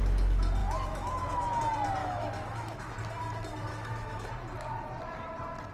IronMan 2014 Bad Vilbel, Germany - IronMan 2014 - Cheers during bike competition
Germany, Bad Vilbel Sud, Frankfurt Metropolitan area
IronMan 2014 - Bike competition
People cheering with cowbells and rattles
Recorder: Zoom H6
Mic: SGH-6 with windjammer